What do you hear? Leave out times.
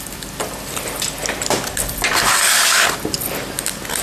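Hands working sedum stems into a flower arrangement: scattered small clicks and rustles as stems are trimmed and pushed in.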